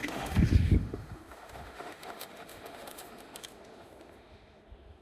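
Inmotion RS electric scooter taking a rider's weight and pulling away: a heavy low thump about half a second in, then a steady rolling hum of motors and tyres that fades as it moves off.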